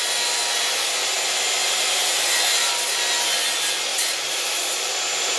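DeWalt DW715 chop saw running with its blade drawn across a notch in a laminate floor plank, rasping away the leftover slivers to smooth the cutout. Near the end the cut stops and the motor winds down.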